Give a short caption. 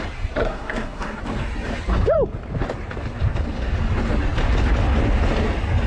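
Mountain bike rolling fast down a dirt and rock-slab trail: tyres running over the ground and the bike clattering over bumps.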